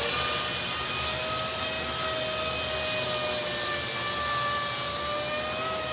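Sanding robot's disc sander starting up, winding up briefly to a steady high whine over a hiss as it sands a cabinet door, with a steady low rumble underneath.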